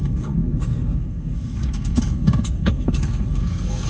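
Low steady rumble of an idling truck engine heard inside the cab, with a few faint clicks and rustles around the middle.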